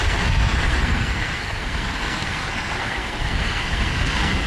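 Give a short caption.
Wind hissing through the needles of casuarina (sea pine) trees, with low gusts buffeting the microphone.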